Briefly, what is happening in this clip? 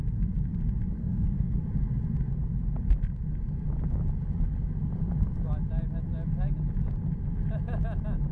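Wind rushing over the microphone of a bicycle-mounted camera on a fast descent at about 30 km/h, a steady low rumble.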